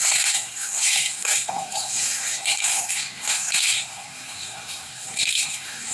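Dry-roasted whole spices (coriander seeds, dried red chillies, peppercorns) sliding and pushed off a steel plate into a steel mixer-grinder jar, in a run of short, irregular dry rattles and scrapes.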